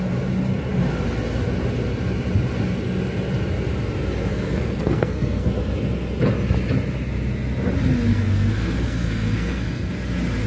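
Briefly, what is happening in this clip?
Diesel engine of a Kobelco hydraulic excavator running steadily while it loads a dump truck.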